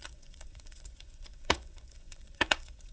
village furnace crackle firewood
In a clay stove in the village